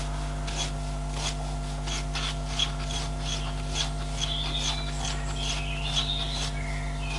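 Brass plug of a Ferguson TED20 engine-block coolant drain tap being turned back and forth in its seat with fine valve-lapping paste: a faint, gritty rasping of the two brass surfaces grinding together, over a steady low hum. The lapping is meant to reseat a tap that no longer closes off fully.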